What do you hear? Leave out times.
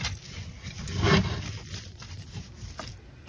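Savanna monitor tugging at a hornworm held in plastic feeding tongs: irregular faint scraping and rustling as it pulls and shifts in the bark substrate, with a few sharp knocks.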